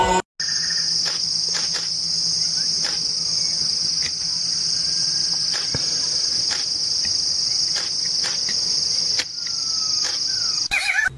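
Steady high-pitched insect drone, an unbroken chorus of cicadas or crickets with a few faint clicks, starting after a brief silence near the start. It cuts off about ten and a half seconds in, and a few short bird chirps follow.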